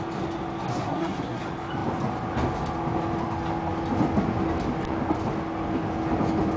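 Ride noise inside a JR 115-series electric train running at speed: a steady rumble and hum, with clicks as the wheels pass over rail joints.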